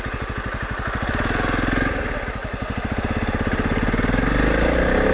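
Honda CRF300 Rally's single-cylinder four-stroke engine running at low revs on a dirt track, each firing pulse distinct. It grows louder and the revs climb over the last second or two as the bike picks up speed.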